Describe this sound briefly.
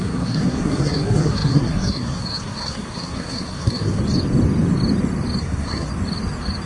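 Outdoor storm ambience.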